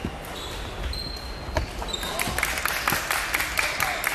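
Badminton play in a large sports hall: sharp racket hits on the shuttlecock and shoes squeaking on the wooden court floor, with the clatter of play on other courts. The hits come thicker and louder from about halfway through.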